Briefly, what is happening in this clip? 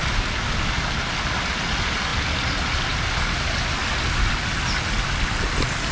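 Outdoor ambience: wind rumbling on the microphone over a steady hiss.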